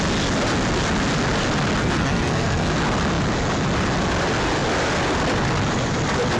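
Monobob sled running at speed down an ice bobsleigh track: a loud, steady rumble of its steel runners on the ice mixed with wind buffeting the helmet-mounted microphone.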